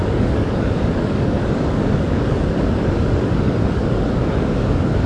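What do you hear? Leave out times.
Steady, even rush of a fast-flowing river current.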